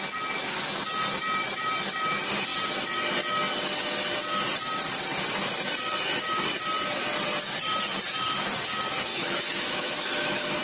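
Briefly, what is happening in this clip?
Metal lathe turning a cast brass piece, the cutting tool shaving the spinning brass with a steady hiss-like scraping noise. A thin high tone comes and goes over it as the tool cuts.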